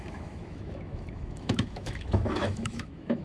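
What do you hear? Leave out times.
Water and wind noise around a kayak, with irregular knocks and bumps against the hull at uneven intervals.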